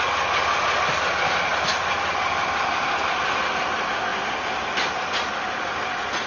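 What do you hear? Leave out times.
Diesel locomotive DE65 2 running light past.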